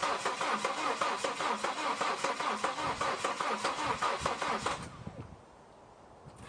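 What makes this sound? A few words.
engine starter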